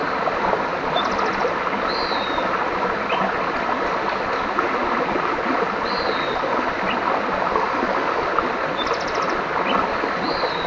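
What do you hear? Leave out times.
Mountain stream running with a steady rush of water.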